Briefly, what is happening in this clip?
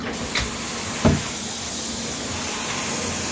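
Handheld shower sprayer running water over a small dog's coat in a bathtub, a steady hiss of spray.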